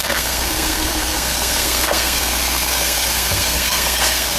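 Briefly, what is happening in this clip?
Roti canai cooking on a flat steel griddle, giving a steady sizzling hiss, with scattered short clicks and knocks from kitchen work.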